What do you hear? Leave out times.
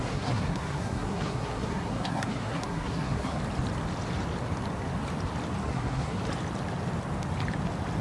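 Wind rumbling on the microphone: a steady low noise with faint scattered ticks over it.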